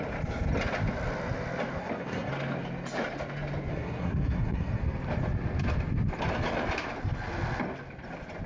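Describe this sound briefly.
Compressed-natural-gas Peterbilt 320 side-loader garbage truck working along the curb: the engine slows and settles into a steady run, with air-brake hisses and a run of clanks and knocks from the automated arm and the carts.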